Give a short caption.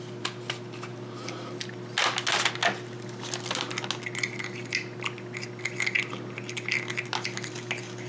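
Light clicks and taps of a paintbrush stirring a clay-based wash in a small plastic mixing cup.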